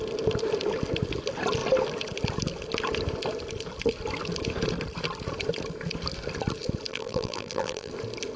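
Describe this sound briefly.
Water heard by a camera held underwater: a steady, muffled wash of moving water with a constant hum, scattered with irregular small clicks and crackles.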